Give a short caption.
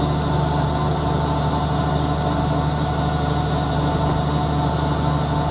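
Steady diesel machinery drone from the tractor-driven vertical feed mixer wagon and the telehandler loading it with silage and hay.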